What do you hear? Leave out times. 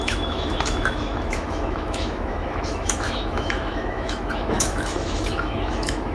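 Eating sounds: scattered small wet clicks and squishes of chewing and handling food, over a steady background noise.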